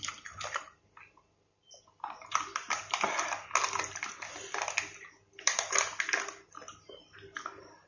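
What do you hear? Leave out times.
Close-up eating sounds of a person chewing fried chicken eaten by hand: wet chewing, lip smacks and sharp little clicks.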